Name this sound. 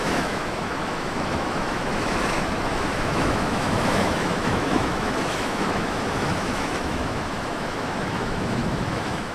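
sea waves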